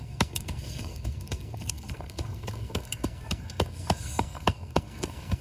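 Wood and bamboo fire crackling under a cooking pot: many sharp, irregular pops, several a second, over a low steady rumble.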